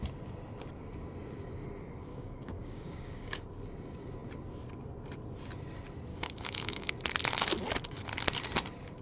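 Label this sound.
card pack wrapper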